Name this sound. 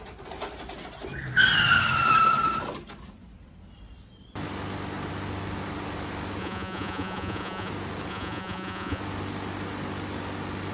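cat, air conditioner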